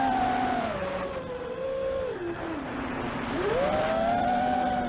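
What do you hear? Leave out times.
FPV quadcopter's brushless motors and propellers whining.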